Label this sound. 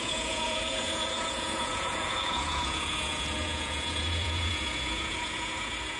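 child voice, drone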